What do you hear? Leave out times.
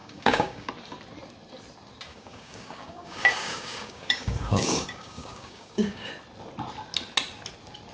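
Eating sounds: chopsticks clicking against a bowl, along with chewing and open-mouthed huffing breaths around a mouthful of food that is too hot.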